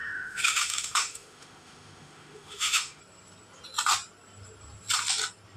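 Apple being peeled with a hand peeler: several short scrapes of the blade stripping the skin, a second or so apart.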